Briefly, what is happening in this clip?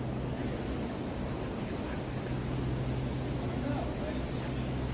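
Downtown street ambience.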